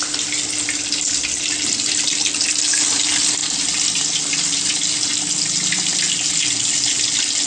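Prawn-masala-coated egg balls deep-frying in well-heated oil in an aluminium kadai: a steady, dense sizzle with fine crackling and popping bubbles, swelling briefly about two and a half seconds in.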